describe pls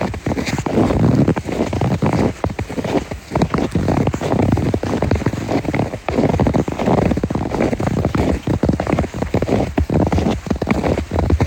Sound effects > Human sounds and actions
Walking in the snow - two persons - 2026-01 Bilthoven HZA
Sound of two people walking through a thick layer of snow. iPhone 6 stereo recording.
footsteps, snow, walking, shoes, boots, walk